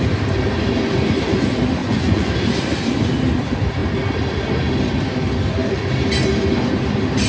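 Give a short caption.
A freight train's tank cars rolling past close by at speed: a steady loud rumble with the wheels clicking over the rail joints, and several short bursts of high-pitched wheel squeal.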